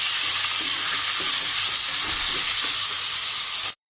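Rice and vermicelli sizzling in hot oil in a stainless steel pot, stirred with a wooden spoon as they sauté for pilaf. The steady sizzle drops out abruptly for a moment near the end.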